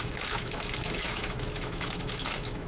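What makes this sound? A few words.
card pack wrapper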